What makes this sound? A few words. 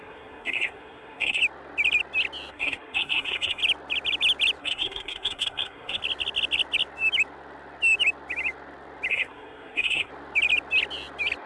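bird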